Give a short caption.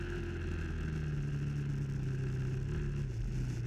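Dirt bike engine running hard on a trail ride, its pitch rising and falling over and over as the throttle is opened and closed, with a few sharp dips where the revs drop.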